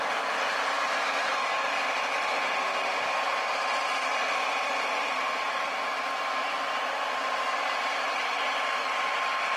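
John Deere crawler tractor pulling a seven-furrow mounted plough: engine and tracks running steadily under load, with a faint steady whine over the machinery noise.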